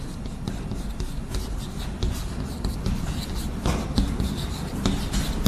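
Chalk writing on a blackboard: a string of light taps and scratchy strokes as Chinese characters are written, over a faint low hum.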